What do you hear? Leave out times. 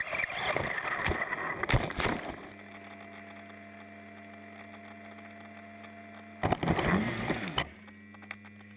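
Onboard sound of a Traxxas Slash 4x4 RC truck with a brushless motor.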